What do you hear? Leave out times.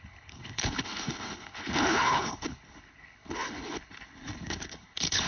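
Handling sounds of pitching a tent in snow: scattered clicks and scrapes as a guy line and stake are set.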